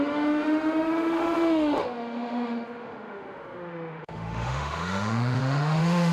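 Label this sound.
car exhaust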